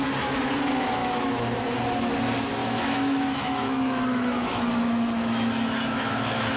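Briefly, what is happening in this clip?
Several classic Mini racing cars' engines at high revs as a group of cars runs past, several engine notes at once. Their pitch slides down and up with gear changes and as the cars go by.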